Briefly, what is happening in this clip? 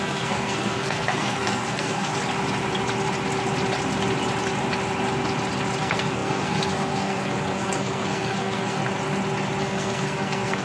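Potato and sweet potato slices sizzling in hot oil in a skillet over a steady low hum.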